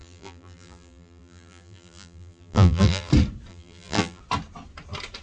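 Knocks, thumps and clicks of a cross-stitch scroll frame on a lap stand being handled and adjusted. A cluster of sharp knocks comes about three seconds in, followed by several lighter clicks and taps.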